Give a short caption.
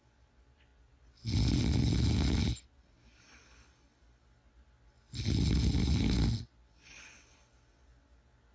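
A man snoring in deep sleep.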